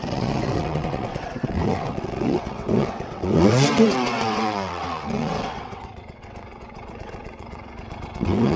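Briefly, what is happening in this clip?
Two-stroke enduro dirt bike engines, the KTM 300 TPI among them, revving in repeated short bursts, each rev rising and falling in pitch, on a steep, slow trail climb.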